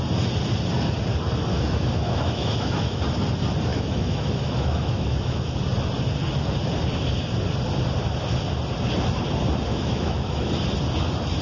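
CSX freight train's hopper cars rolling past at close range: a loud, steady, deep rumble of steel wheels on the rails.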